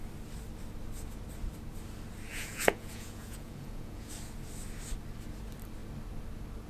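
Soft rustling of a hand stroking a long-haired cat's fur and brushing the blanket beneath, in several short strokes, with one sharp click a little over two and a half seconds in.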